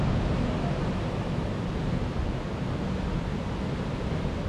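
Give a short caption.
Savari waterfall pouring.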